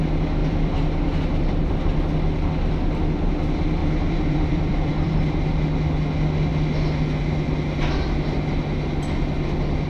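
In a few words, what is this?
bus engine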